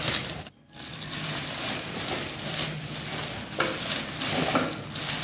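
Thin clear plastic bag crinkling and rustling as it is handled and pulled off a plastic revolving spice rack, with a brief break about half a second in.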